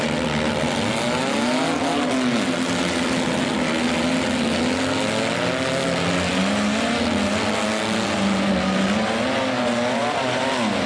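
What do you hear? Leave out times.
Engines of several demolition-derby minivans revving up and falling back over and over, overlapping one another, as the vans drive and ram each other in the dirt arena.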